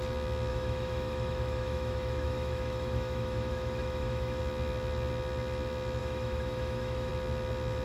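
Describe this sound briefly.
Steady electric hum of a Testo 320 combustion analyzer's sampling pump drawing flue gas, with a clear steady tone over a low rumble.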